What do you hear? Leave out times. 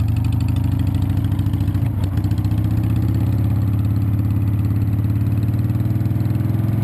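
Cruiser motorcycle engine heard from on board while riding.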